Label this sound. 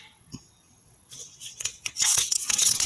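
air rifle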